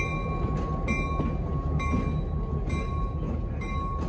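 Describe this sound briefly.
Diesel switcher locomotive running close by with a steady, pulsing engine beat.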